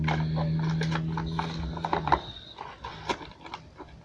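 Quick clicks and rustles of a paper card being worked under the corner tabs of a plastic spin-art platter, with fingers tapping on the plastic. Under them a low steady hum cuts off suddenly a little after two seconds in.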